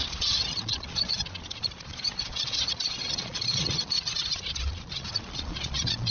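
A flock of zebra finches chattering: many short, high chirps in quick, dense succession, with no break.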